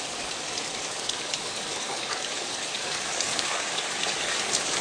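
Steady heavy hurricane rain falling, with a few faint drops ticking now and then.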